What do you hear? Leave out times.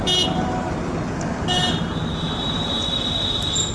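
Street traffic with high-pitched vehicle horns.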